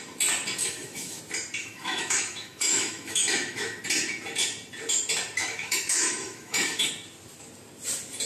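A small metal hand tool clicking and scraping against the ceramic toilet base and the floor tiles while white cement is worked around the pan's base. The sharp clicks are irregular, with louder knocks about three seconds in and about six seconds in, and they thin out near the end.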